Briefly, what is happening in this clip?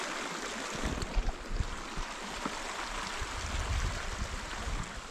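Steady rush of flowing water.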